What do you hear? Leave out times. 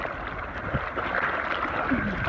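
Small waves washing and gurgling against shoreline rocks, a steady watery splashing with a few sharp clicks.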